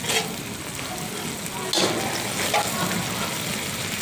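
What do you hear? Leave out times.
Metal spatula scraping and clicking irregularly against a steel wok as a thick sambal sauce is stirred, over a steady low sizzle of the sauce cooking in the pan.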